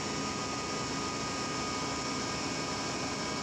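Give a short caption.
Truck-mounted ANFO auger unit running off the truck's PTO and hydraulic system: a steady, loud mechanical drone with several constant whining tones laid over it.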